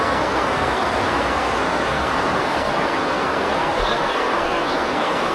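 Steady rushing of river water, with a low rumble of wind on the microphone.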